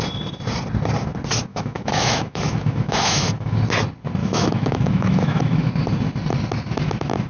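Pencil scratching on notebook paper as short pattern strokes are written: sharp ticks and a few longer scratches, over a low steady hum.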